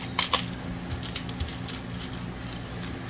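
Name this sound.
plastic handling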